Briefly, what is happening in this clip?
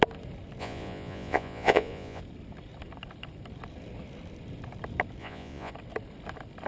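Road bicycle riding up a paved climb, picked up by a handlebar-mounted camera.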